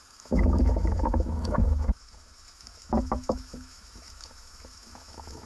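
Muffled water sloshing and bubbling at the surface, heard through an underwater camera. It is loudest for about a second and a half near the start, followed by a few clicks and smaller splashes about halfway through.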